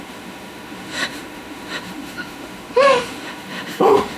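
A few short sounds from a small dog on the bed, the loudest a sharp one near the end.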